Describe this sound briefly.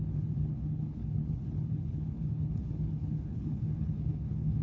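Cabin sound of an ATR 42-500's twin turboprops: a steady low propeller drone on short final.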